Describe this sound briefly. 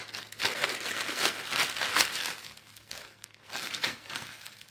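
Plastic mailer bag crinkling as it is pulled open by hand and the packaging inside is handled.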